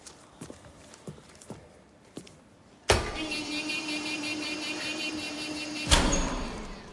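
Stage prop washing machine set going: a loud buzzing mechanical hum with a steady low tone starts suddenly about two and a half seconds in, runs for about three seconds and stops with a loud bang that rings out briefly. Before it, a few light clicks and knocks.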